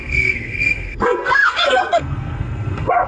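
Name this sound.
dog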